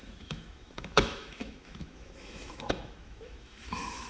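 White plastic wall-plate cover being fitted by hand over an electrical outlet: a few sharp plastic taps and clicks, the loudest about a second in and another near three seconds.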